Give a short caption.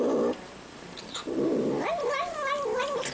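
Domestic cat making its wavering, growl-like 'nom nom nom' sound while eating sour cream, in four bouts with short pauses between them. Quieter clicks of licking and chewing fall in between.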